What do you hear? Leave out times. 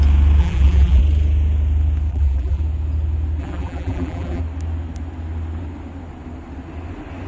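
Heavily loaded Hino 500 trucks' diesel engines labouring slowly up a grade: a deep, steady engine drone grows louder as the first truck approaches and passes, fades away.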